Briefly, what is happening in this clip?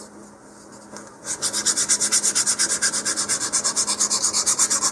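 Sandpaper on an Apogee sanding tee rubbing along the edge of a wooden model-rocket fin in rapid, even strokes.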